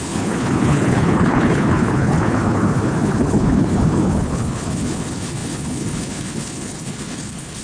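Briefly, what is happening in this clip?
Heavy rain falling steadily.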